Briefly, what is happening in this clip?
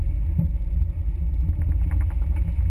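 Suzuki Samurai 4x4 driving slowly along a rough dirt trail: a low, steady engine rumble with jostling from the bumpy ground, picked up by a vehicle-mounted GoPro.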